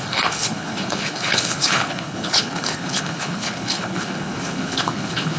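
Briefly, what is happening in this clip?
Puppies suckling at their mother's teats: faint, irregular wet smacking and clicking.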